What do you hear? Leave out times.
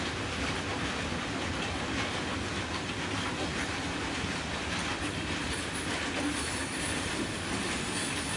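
Freight train of ČD Cargo hopper wagons rolling steadily past, the wheels clacking over the rail joints in a continuous rumble.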